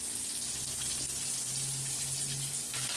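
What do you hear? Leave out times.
Flour-dredged sardines shallow-frying in hot oil: a steady sizzle.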